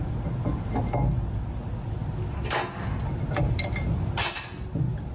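Metal clinks and knocks from a Ram ProMaster 2500's rear disc brake caliper and pads being handled during removal: about five sharp strikes, the loudest a ringing clank about four and a half seconds in.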